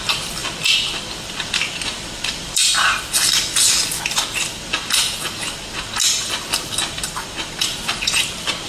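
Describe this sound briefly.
Cooked lobster shell being cracked and picked apart by hand on a plate.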